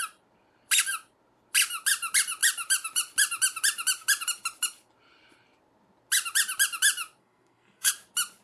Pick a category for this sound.
Sound effects > Objects / House appliances